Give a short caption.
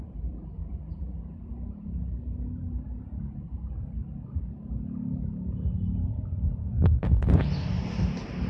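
Low, uneven rumbling noise on the camera microphone throughout.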